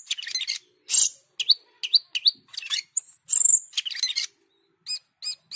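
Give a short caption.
Asian glossy starling singing: a long run of high whistles, chirps and rapid clicking chatter, delivered in bursts with short pauses between them.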